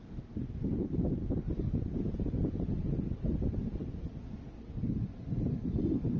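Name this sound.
wind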